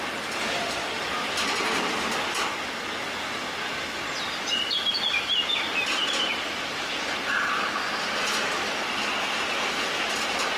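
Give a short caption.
Container freight train rolling past.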